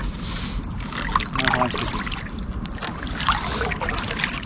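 Water splashing and trickling close by, with irregular small splashes and drips.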